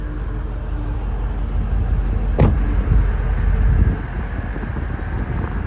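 Range Rover Sport SVR's supercharged 5.0 V8 idling as a steady low rumble. A car door is shut once, sharply, about two and a half seconds in.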